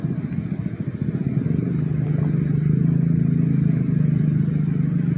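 A motor vehicle's engine running, a low drone that grows louder about two seconds in and eases off near the end, with a faint steady high-pitched tone throughout.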